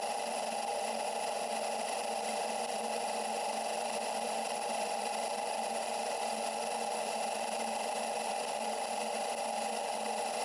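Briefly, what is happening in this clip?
Combine engine and grain-unloading noise in high-speed playback, so it runs as a steady, high-pitched mechanical whir with the low rumble gone.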